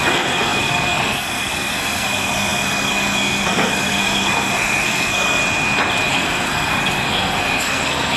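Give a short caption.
Cast stretch film production line running: a steady mechanical hum and rush of its motors and winding rollers.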